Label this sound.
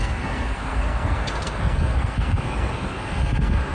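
wind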